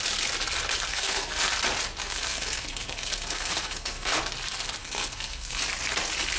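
Plastic wrapper crinkling as a printer ribbon cartridge is unwrapped by hand, a dense irregular crackle with a few sharper snaps.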